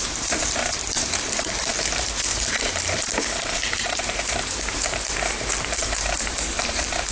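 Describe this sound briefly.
Two lop-eared rabbits chewing savoy cabbage leaves: a fast, irregular run of crisp little crunches and nibbling clicks.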